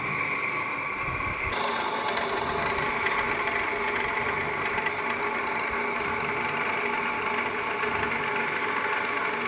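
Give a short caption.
Machinery of a mobile column potato steamer running.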